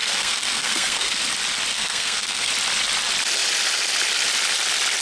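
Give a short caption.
Hot oil sizzling under a whole black pomfret frying in a large pan, with sharp crackles as fresh curry leaves go into the oil.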